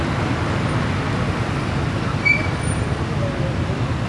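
Steady low rumble of fire truck diesel engines and queued road traffic, with one brief high beep about halfway through.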